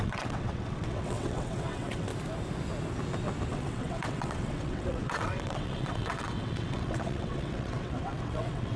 SKATER IN VIETNAM, RECORDING WITH ZOOM H624
Auvergne-Rhône-Alpes, France métropolitaine, France, 19 October